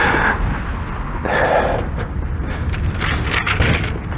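A man's breathy sighs close to the microphone, twice in the first two seconds, then a single sharp thump about four seconds in.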